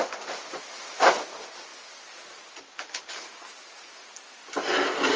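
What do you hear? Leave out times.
Bedding rustling as a bed is made.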